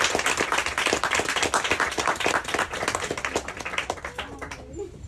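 Audience applause that thins out and dies away about four and a half seconds in.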